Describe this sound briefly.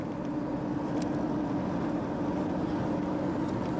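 Steady road and engine noise of a car driving at speed, heard from inside the cabin, with a constant low hum.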